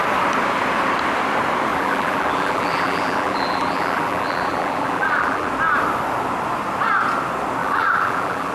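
A bird calling, five short harsh calls about a second apart in the second half, over a steady background hiss. Faint high whistled notes come a little before them.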